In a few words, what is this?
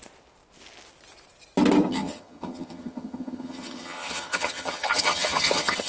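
wood stove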